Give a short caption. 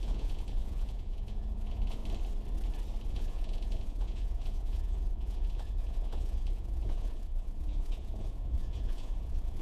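Volvo B9TL double-decker bus on the move: its diesel engine gives a steady low rumble, with frequent rattles and clicks from the body.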